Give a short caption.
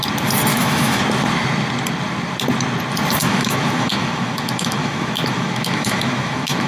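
Small, irregular clicks and soft rubbing as a plastic hook works rubber bands over the pegs of a plastic Rainbow Loom.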